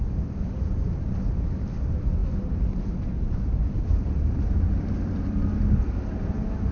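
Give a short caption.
Snowstorm wind buffeting the microphone.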